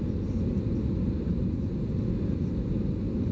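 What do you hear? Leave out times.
Steady low cabin rumble of an Airbus A320neo, heard from a window seat over the wing while descending on approach to land.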